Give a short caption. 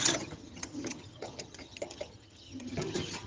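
Irregular light clicks, taps and scratches of a caged francolin stepping and pecking on the wire-mesh floor and bars of its metal cage.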